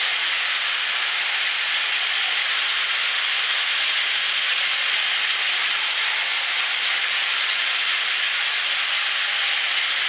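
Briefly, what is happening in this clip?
Two battery-powered Plarail toy trains, a full-length E5 Series Hayabusa and an E6 Series Komachi, running together on plastic track: the steady, even whir of their small motors and wheels, with no change in level.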